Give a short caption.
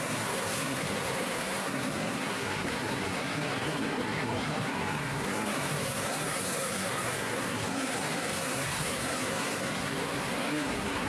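Several racing karts' engines running together around an indoor track, a steady dense engine drone.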